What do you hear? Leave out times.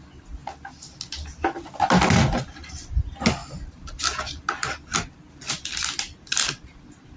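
Irregular clicks, taps and crinkles of small plastic LEGO minifigure pieces and their blind-bag packaging being handled.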